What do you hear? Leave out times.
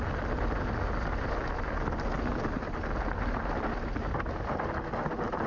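Wind buffeting the microphone of a camera riding along on an e-bike, a steady noisy rush with a strong low rumble underneath.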